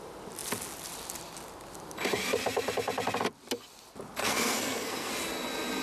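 Cordless drill-driver driving small screws through a metal corner bracket into a wooden box. About two seconds in there is a fast rattling burst lasting about a second, then after a short pause the motor runs steadily, driving the next screw.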